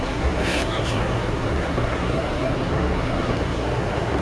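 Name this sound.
background noise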